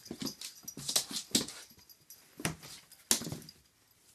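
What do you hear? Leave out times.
Irregular sharp knocks and thumps of a Maine Coon cat pouncing and scrabbling on a wooden floor.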